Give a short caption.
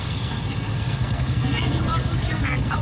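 Steady low rumble of a moving auto-rickshaw and the traffic around it on a busy street, heard from inside the open cabin.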